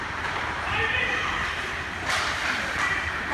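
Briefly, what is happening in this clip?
Ice hockey play in an indoor rink: a steady wash of rink noise and indistinct spectator voices, broken by several sharp knocks of sticks and puck.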